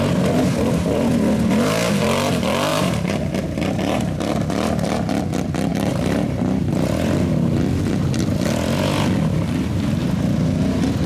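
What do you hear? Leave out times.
Off-road vehicle engines, ATVs and UTVs, running and revving hard, their pitch rising and falling continually.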